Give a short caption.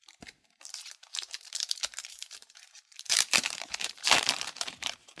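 Foil wrapper of a Tim Hortons Upper Deck hockey card pack being torn open and crinkled by hand.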